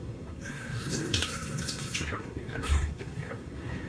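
Bathroom sink tap running for about a second and a half, water splashing into the basin, followed by a couple of small knocks.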